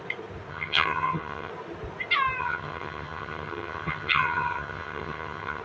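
Indian ringneck parrot giving three short calls, each falling in pitch, a second or two apart.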